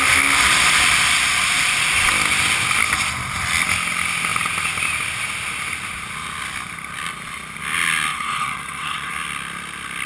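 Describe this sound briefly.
Motocross dirt bike engine heard from the rider's helmet, revving up and dropping back again and again as the bike accelerates, shifts and rolls off over the track.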